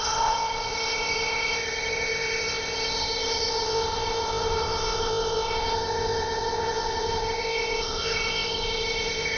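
Modified trim router running steadily at high speed while carving a wooden sign freehand: a constant high whine.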